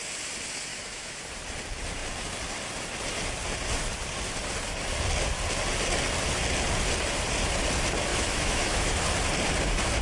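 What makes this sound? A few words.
firework fountain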